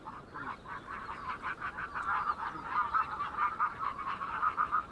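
Geese honking: many short overlapping calls in quick, uneven succession, stopping near the end.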